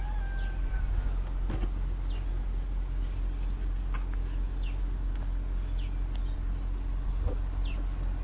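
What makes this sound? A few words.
birds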